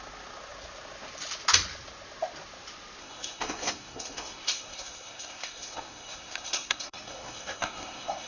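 Water dripping from a leaking, water-damaged ceiling into catch containers: irregular ticks and small plinks, with one louder drip about one and a half seconds in.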